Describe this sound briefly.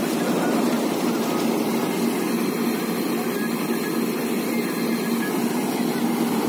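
Combine harvester running steadily with its unloading auger engaged, pouring threshed paddy grain into a trailer: a constant machine hum with the rush of the grain stream.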